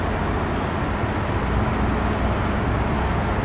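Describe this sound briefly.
Steady background hum and hiss of room noise picked up by the recording microphone, with faint scattered light clicks.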